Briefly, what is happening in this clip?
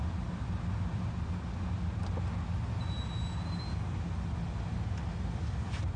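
Steady low rumble of a car idling, heard from inside the cabin.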